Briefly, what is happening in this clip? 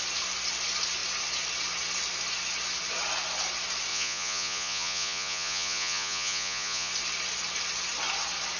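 Steady trickling, bubbling water in a 5-gallon bucket fed by thin plastic tubing, over a faint steady hum.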